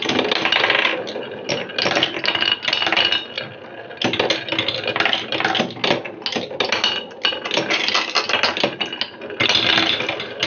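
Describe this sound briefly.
Glass marbles rolling along wooden marble-run tracks and clacking against one another and the wooden blocks, a busy stream of rattles and clicks.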